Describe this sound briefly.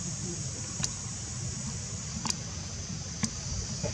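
Steady high-pitched insect chorus.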